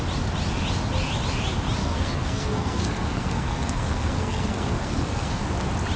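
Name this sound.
bird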